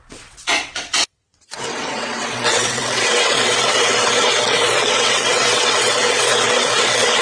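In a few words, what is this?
band saw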